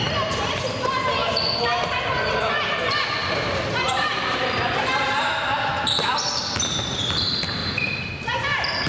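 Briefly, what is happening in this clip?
A basketball bouncing on a wooden sports-hall floor during a game, mixed with players' voices and calls echoing in the large hall.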